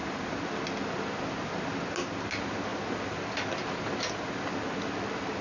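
Small sharp metal ticks as a needle-thin ground-down screwdriver tip catches against the titanium pocket clip and its spring pin, still without freeing the pin. A few scattered clicks, the loudest about two seconds in, with several more over the following two seconds.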